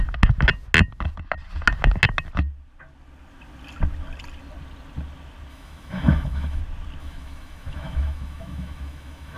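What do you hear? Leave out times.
River water lapping and a low wind rumble on the camera while a catfish is played on a bent rod.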